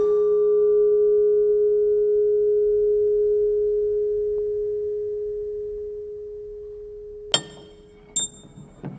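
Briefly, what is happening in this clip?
A brief clatter of metal car parts hitting and rolling.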